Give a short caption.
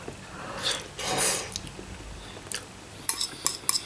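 Someone eating a bowl of ramen noodles.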